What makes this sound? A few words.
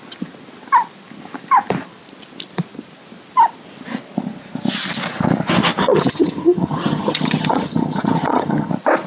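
cat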